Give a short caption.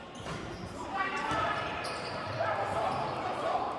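A basketball bouncing on a gym floor.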